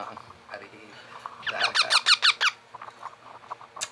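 Baby parrot giving a quick run of high, squeaky calls, about ten short falling notes in about a second, a little before the middle of the clip.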